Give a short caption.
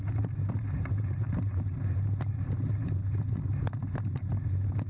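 Steady loud low rumble of wind buffeting and trail vibration on a camera carried on a bike riding a dirt trail, with scattered short knocks and rattles from bumps.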